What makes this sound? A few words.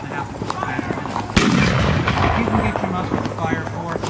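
gunshot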